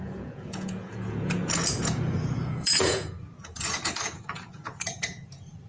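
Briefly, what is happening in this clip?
Metal clinks, taps and scrapes of hand tools and an improvised puller on a piston whose pin is seized in the connecting rod from oil starvation, as the piston is worked free.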